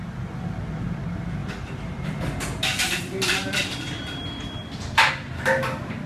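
Clanks and knocks of metal tools and equipment being handled in a car service bay, several in a cluster from about three seconds in, the sharpest about five seconds in, over a steady low hum.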